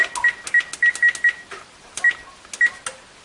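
Electric range's oven control panel beeping with each press of the temperature-up key as the oven is set higher: a quick run of short high beeps, then two more spaced beeps.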